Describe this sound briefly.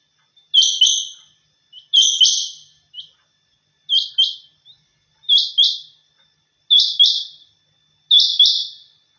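Caged quail calling.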